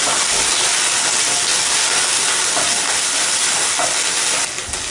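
Shallots and curry leaves sizzling in hot coconut oil in a nonstick pan, stirred with a wooden spatula. The sizzle quietens a little near the end.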